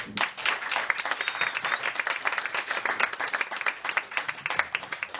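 A small audience applauding with dense, steady hand-clapping.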